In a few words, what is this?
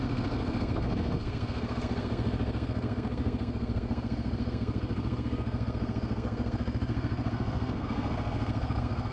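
ATV engine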